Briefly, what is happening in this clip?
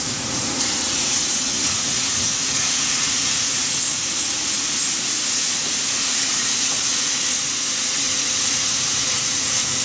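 Kitamura Mycenter 3X CNC vertical machining center running with its pallet changer: a steady air hiss over a faint, even machine hum.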